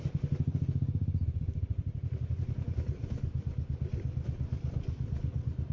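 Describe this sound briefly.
Royal Enfield Classic 500's air-cooled single-cylinder engine running under way, a rapid, even thud of firing pulses.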